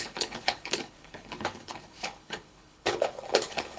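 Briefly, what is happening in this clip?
Light clicks, taps and paper rustling from small die-cut cardstock pieces being picked out and handled by hand, in two scattered bursts with a quieter spell between.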